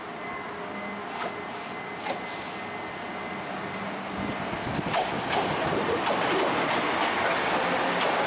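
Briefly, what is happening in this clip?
Kintetsu electric local train pulling away.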